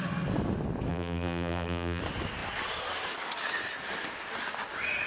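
Ice skate blades scraping and carving on the rink while skating, with wind rushing over a body-worn camera's microphone. A few sharp clicks come in the second half.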